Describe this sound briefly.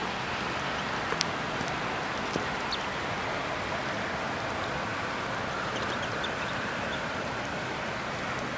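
Steady outdoor background hiss.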